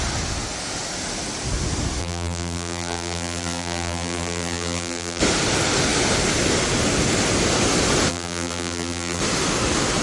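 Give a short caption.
Sea surf breaking and washing up a sandy beach: a continuous rush of foaming waves that swells and eases as each wave breaks and runs in, with wind rumbling on the microphone.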